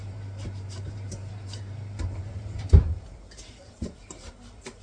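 A whisk scraping and clicking in a stainless steel bowl, stirring dry semolina and shredded coconut in small, light ticks. A steady low hum runs under it and stops after a single thump about three seconds in.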